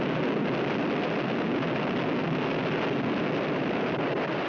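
A high-rise building collapsing in an explosive demolition: a loud, steady rumble of falling masonry and debris that fades away near the end.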